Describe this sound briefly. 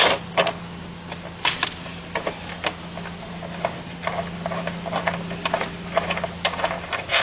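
Tool noise while two T40 Torx bolts are taken out of the winch mount.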